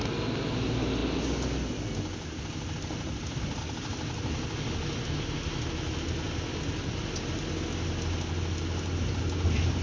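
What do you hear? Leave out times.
Minibus engine and road noise heard from inside the cabin while driving.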